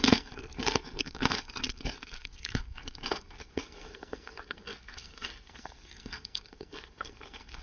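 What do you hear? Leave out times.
Close-miked chewing of olbangae-muk, a chewy Korean water-chestnut starch jelly, with dense wet, sticky mouth clicks.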